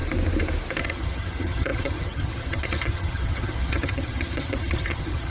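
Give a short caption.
Sailboat sheet winch clicking in irregular bursts as a line is hauled in, over a low wind rumble on the microphone.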